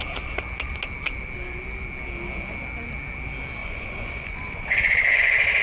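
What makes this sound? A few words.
animal call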